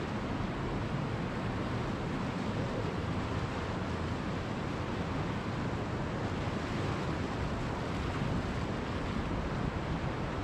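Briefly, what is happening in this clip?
Whitewater rapids rushing loudly and steadily right around a kayak running them, the churning water close to the microphone.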